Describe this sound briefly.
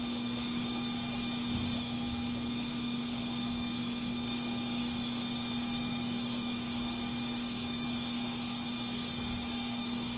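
A steady hum: one strong low tone with several fainter high-pitched whining tones above it, unchanging throughout.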